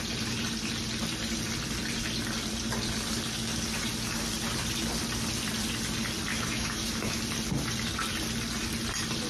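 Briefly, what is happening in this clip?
Egg-battered eggplant slices sizzling in hot oil in a nonstick frying pan: a steady frying hiss, with a few sharp clicks scattered through it.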